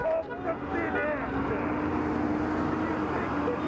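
Vehicle horn held in one long, steady blast of about three seconds amid street traffic noise, starting about a second in, with voices shouting just before it.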